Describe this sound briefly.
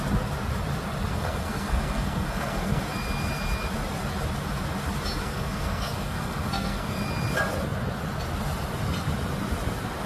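Engine of heavy construction plant running steadily with a deep rumble.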